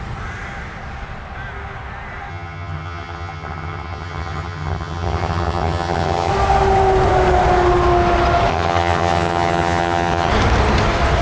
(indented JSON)
{
  "title": "Beaumont, Aire de repos de Beaumont",
  "date": "2010-03-12 14:17:00",
  "description": "France, Auvergne, road traffic, crows, trucks",
  "latitude": "46.76",
  "longitude": "3.14",
  "timezone": "Europe/Berlin"
}